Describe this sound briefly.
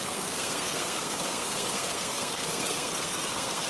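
Steady heavy rain.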